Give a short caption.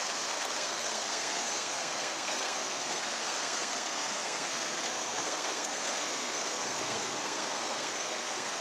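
Steady rain falling in a forest: an even, loud hiss that holds without a break, with no single drops standing out.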